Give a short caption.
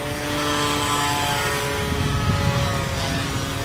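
Electric motor and propeller of a radio-controlled Boeing P-26 Peashooter model plane whining in flight.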